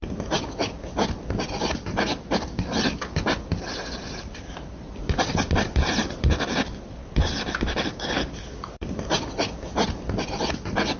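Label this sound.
ballpoint pen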